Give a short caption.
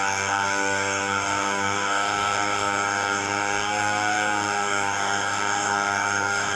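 Two-stroke chainsaw running at high revs under load, ripping lengthwise through a coconut log in freehand milling, with a slight waver in its pitch.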